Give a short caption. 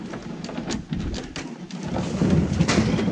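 A Yamaha Enticer snowmobile being pushed down a steel mesh trailer ramp: irregular metal knocks and clanks with scraping as its skis and track slide over the ramp.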